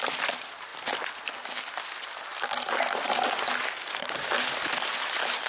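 Someone pushing through dense undergrowth on foot: dry leaves and twigs crunching underfoot and branches rustling and scraping past, in an irregular run of crackles.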